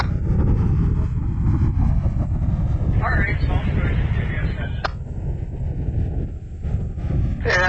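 Strong wind buffeting the microphone, a steady low rumble. Two sharp clicks cut through it, about half a second in and about five seconds in, and a brief faint voice comes through around three seconds in.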